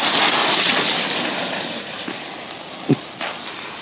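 Garden hose spray hissing onto a wet plastic slip-and-slide, with a louder splashing whoosh about half a second in that fades over a second or so as a boy slides head-first down it.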